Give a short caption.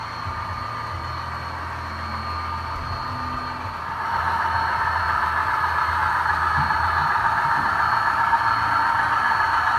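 HO scale model trains running on the layout track: a steady mechanical running noise of wheels on rail and drive motors.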